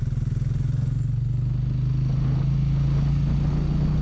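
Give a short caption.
Cafe 400 motorcycle engine running at a steady cruising pace, with wind and road noise.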